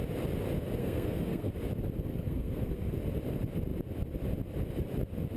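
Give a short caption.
Steady wind rumble over a roof-mounted GoPro at highway speed, mixed with the car's road and tyre noise.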